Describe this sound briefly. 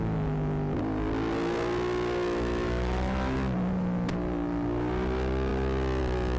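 Yamaha MT-07's 689 cc parallel-twin engine breathing through a full Akrapovic exhaust, heard on board while riding.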